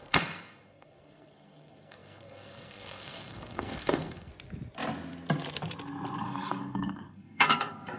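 Plastic packaging rustling and crinkling as it is pulled out of a microwave oven's cavity, with a sharp click about half a second in. Several knocks and glassy clinks near the end come from handling around the glass turntable.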